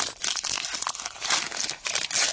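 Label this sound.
card pack wrapper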